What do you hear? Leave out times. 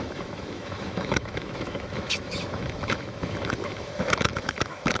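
Dog sled running over packed snow: a steady scraping hiss.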